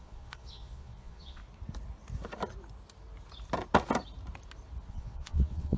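Scattered clicks and knocks of the chainsaw's plastic housing being fitted and handled, with a louder cluster of knocks about three and a half seconds in and a few dull thuds near the end.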